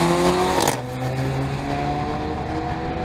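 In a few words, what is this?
car engine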